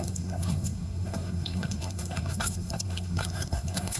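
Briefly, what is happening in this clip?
Silicone spatula pressing and scraping silken tofu through a stainless steel mesh sieve.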